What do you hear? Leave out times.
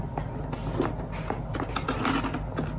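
Fingernails tapping and scratching on a cardboard box, picking at the clear tape seal on its top flap, in small scattered clicks.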